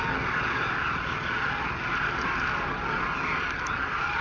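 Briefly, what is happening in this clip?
A large flock of common and demoiselle cranes calling all at once: a dense, unbroken chorus of overlapping calls.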